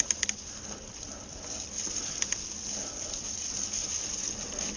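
Canyon mountain bike rolling along a wet, leaf-covered dirt trail: steady tyre and drivetrain hiss, with a quick run of sharp clicks at the start and a couple more about two and a half seconds in.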